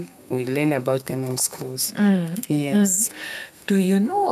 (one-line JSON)
{"title": "Mass Media Centre, ZNBC, Lusaka, Zambia - We are in the audio archives...", "date": "2012-07-19 15:29:00", "description": "These recordings picture a visit to the audio archives of the Zambia National Broadcasting Corporation ZNBC. Mrs. Namunkolo Lungu from the audio and visual sales office introduces the ZNBC project of documenting the annual traditional ceremonies in all the provinces of the country, which has been running over 15 years. She talks about her work between the archive, the broadcasters, outreach and sales, describes some of the ceremonies, and adds from her personal cultural practices and experiences.\nThe entire playlist of recordings from ZNBC audio archives can be found at:", "latitude": "-15.41", "longitude": "28.32", "altitude": "1267", "timezone": "Africa/Lusaka"}